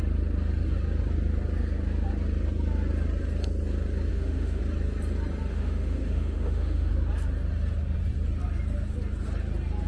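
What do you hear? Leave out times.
Busy pedestrian street ambience: passers-by talking in the background over a steady low hum.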